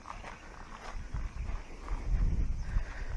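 Footsteps and the rustle of tall grass and weeds brushing past someone walking along a lake bank, with an uneven low rumble of handling on the microphone, growing louder in the second half.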